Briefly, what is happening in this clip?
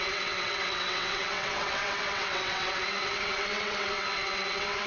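SK450 quadcopter's electric motors and propellers whining in flight, several tones wavering in pitch as the throttle changes.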